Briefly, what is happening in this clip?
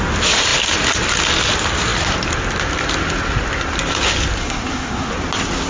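Leafy pomelo-tree branches and dry leaves rustling as the fruit is handled and picked by hand.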